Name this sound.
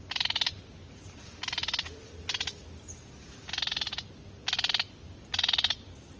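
birds and frogs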